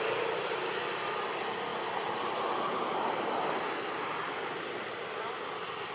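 Steady rushing outdoor noise, with a couple of faint, short wavering whimpers from a baby long-tailed macaque about four and a half seconds in.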